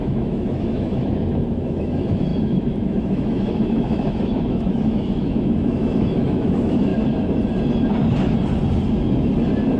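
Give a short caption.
Norfolk Southern freight train with GE ES40DC and ET44AC diesel locomotives arriving and passing close by.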